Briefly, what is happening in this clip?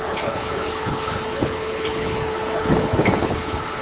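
Light metallic clicks and knocks from hand work in an Abrams tank's engine compartment, over a steady mechanical hum.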